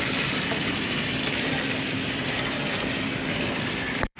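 Steady outdoor background noise, an even hiss with a faint low hum under it, ending in a sharp click and a brief dropout to silence near the end.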